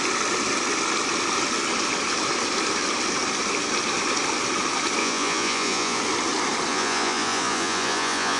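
River water rushing over and through a bamboo fence weir into rapids, a steady loud rush with no breaks.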